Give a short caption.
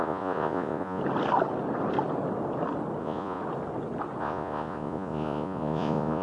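Sea water washing and lapping around a bamboo raft on choppy open sea.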